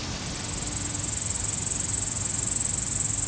Little abandoned airport. Windy day.
Utenos rajono savivaldybė, Utenos apskritis, Lietuva, 12 September